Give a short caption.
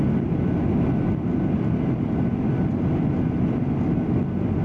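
Steady engine and airflow noise inside a passenger airliner's cabin in flight: an even, low rush with faint steady tones above it.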